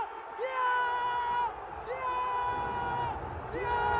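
A man close to the microphone screaming in long held yells, three of them, each about a second long and falling off at the end, over a cheering football stadium crowd celebrating an equalising goal.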